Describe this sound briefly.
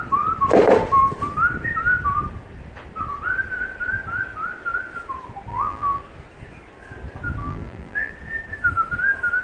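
A person whistling a wandering tune in short phrases.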